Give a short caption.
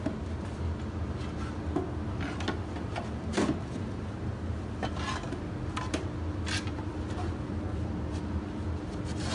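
Steel lids being slid and set onto steel loaf tins: irregular scrapes and sharp metal clacks, a few louder knocks among them, over a steady low hum.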